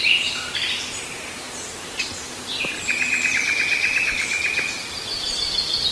Parco del Roccolo, Parabiago, il Roccolo
il roccolo (giugno 2003)